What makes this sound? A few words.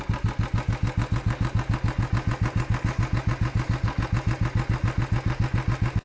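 motorcycle engine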